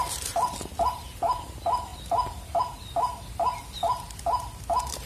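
White-breasted waterhen calls: a short, identical note repeated evenly about two and a half times a second without a break.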